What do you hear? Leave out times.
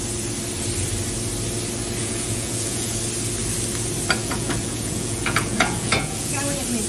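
Beef trotter pieces and peppers sizzling in oil in a frying pan while a silicone spatula stirs them, over a steady low hum.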